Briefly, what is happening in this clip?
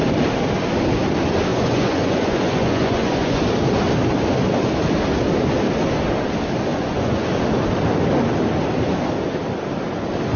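Ocean surf washing in.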